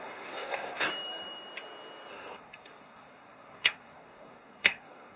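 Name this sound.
clock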